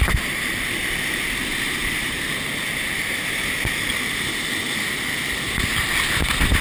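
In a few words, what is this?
water drops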